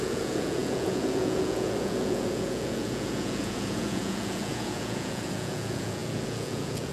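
Steady engine hum, its pitch dropping slightly about two-thirds of the way through.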